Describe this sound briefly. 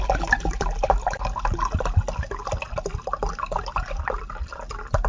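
Red wine poured from a bottle into a glass measuring jug, splashing steadily as the jug fills.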